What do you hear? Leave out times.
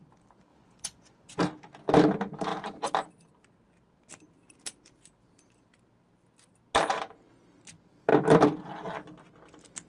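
Small Brinks brass padlocks and their keys being handled: keys working in the locks, shackles clicking, and keys and locks jangling and clacking together in scattered short bursts of clicks and rattles.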